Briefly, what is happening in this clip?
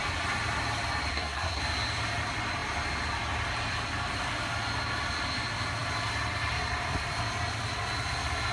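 Steady low rumble and rushing noise on the deck of a river cruise ship underway: engine drone mixed with wind and water.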